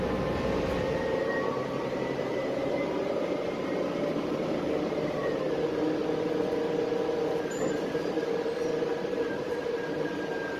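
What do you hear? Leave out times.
Transit bus driving, heard from inside the passenger cabin: steady engine and drivetrain noise, with a whine that rises and falls as the bus speeds up and slows, and a few brief rattles.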